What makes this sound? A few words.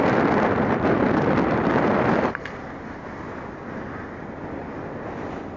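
wind noise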